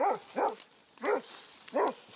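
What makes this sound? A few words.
dog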